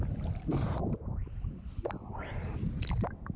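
Choppy water sloshing and splashing around a camera held at the water surface, close on the microphone, with irregular wet slaps and drips.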